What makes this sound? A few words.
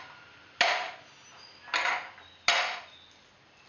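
muffin tin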